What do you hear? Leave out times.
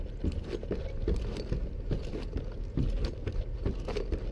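A lineman climbing a wooden utility pole on gaffs.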